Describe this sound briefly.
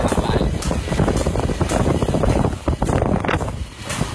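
Wind rumbling on a handheld phone microphone along with handling noise.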